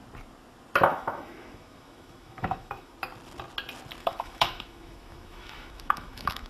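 Metal clanks and clinks as a Rotax two-stroke engine's crankcase is separated and its crankshaft handled and lifted out. A sharp clank comes about half a second in, followed by a run of lighter knocks and clinks.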